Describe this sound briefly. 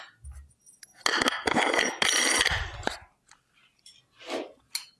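A weight vest with a metal weight plate being put on and its side straps fastened.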